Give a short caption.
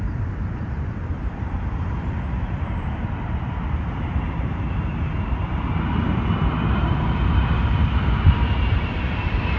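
Airbus A380 jet engines on a low landing approach: a rumble that builds as the airliner nears, with a high engine whine that glides down in pitch.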